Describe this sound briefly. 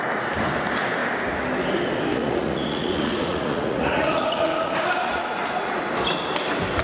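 Table tennis ball clicking back and forth off rackets and the table in repeated rallies, over a steady background chatter of many voices in a large sports hall.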